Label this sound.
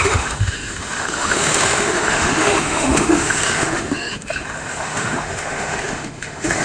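water splashing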